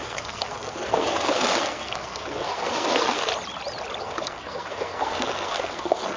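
Shallow stream water swishing and trickling, swelling and easing every second or two, with a few faint high chirps about halfway through.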